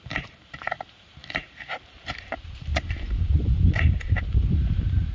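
Kitchen knife chopping a bell pepper on a wooden cutting board: sharp knocks of the blade on the board, coming irregularly about once a second. A low rumble joins from about halfway, and all sound cuts off just before the end.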